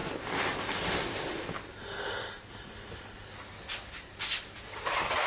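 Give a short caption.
A person breathing heavily in bed.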